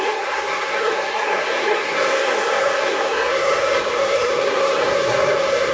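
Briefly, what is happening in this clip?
Steam whistles on a line of geared Shay and Climax logging locomotives, blown together as one long held chord of several pitches over steam hiss. The chord sags in pitch briefly a few times before picking up again.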